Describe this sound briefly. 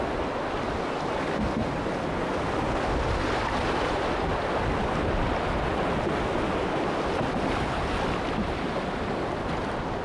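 Rushing whitewater of river rapids around a canoe as it runs them, a steady roar of moving water, with wind noise on the microphone.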